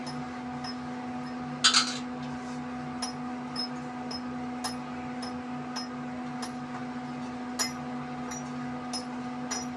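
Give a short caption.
Puri dough being rolled out: a rolling pin knocking and clicking on a rolling board in irregular taps.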